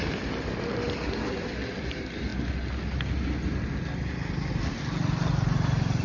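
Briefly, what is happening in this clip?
Road traffic: a heavy covered cargo truck drives past.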